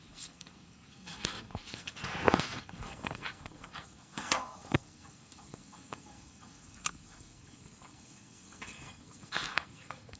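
Irregular rustling and a few light knocks and clicks, the sound of people shifting about in grass and handling gear, with the loudest rustles about a third of the way in, around the middle and near the end.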